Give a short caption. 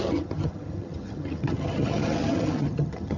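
Drawers of a chest of drawers being handled and pulled open: soft sliding rasps broken by a few sharp knocks.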